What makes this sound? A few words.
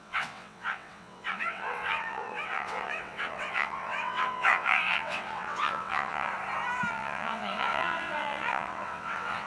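dog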